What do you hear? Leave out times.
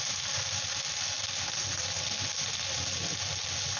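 Cut pointed gourd (parwal) pieces frying in oil in a wok, sizzling steadily with fine crackles.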